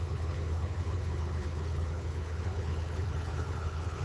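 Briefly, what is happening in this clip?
Coin-operated rice polishing machine running with a steady, loud low hum, milling brown rice into white rice.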